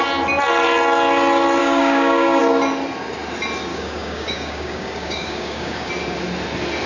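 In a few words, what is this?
train horn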